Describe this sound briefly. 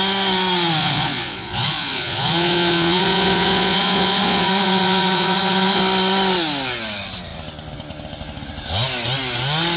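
Chainsaw carving into a block of wood, running at high revs through each cut. Between cuts it drops back toward idle and revs up again, about half a dozen times.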